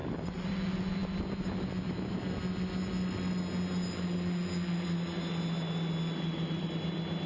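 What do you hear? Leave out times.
Quadcopter's four Tiger Motor AT2216 1250kv brushless motors spinning 10x4.7 slowfly props, heard from the onboard camera as a loud, steady hum.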